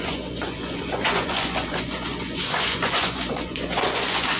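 Plastic wrapping rustling and crinkling as a rolled diamond painting canvas is pulled out and unrolled by hand, in several short bursts, the loudest about three seconds in.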